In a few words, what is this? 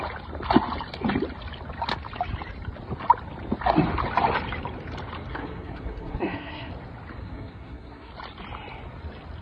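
water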